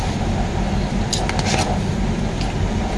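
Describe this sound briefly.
Steady low background hum, with scattered soft clicks and ticks from a utensil and chewing while a person eats noodles.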